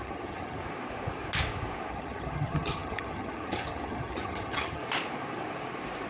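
Scissors snipping the clear plastic wrap off a rolled carpet: a handful of short, sharp snips spread out, the loudest about a second in, with some soft handling of the roll just after.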